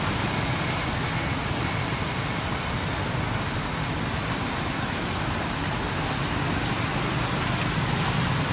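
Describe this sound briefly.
Steady outdoor background rumble, even in level, with nothing standing out above it.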